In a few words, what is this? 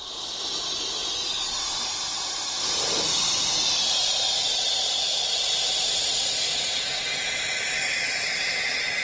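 pressure pot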